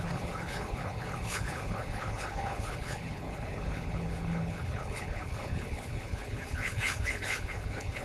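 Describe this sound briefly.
Straight razor being honed on a 10,000-grit whetstone: the steel edge scrapes faintly across the stone in repeated back-and-forth strokes, with small ticks.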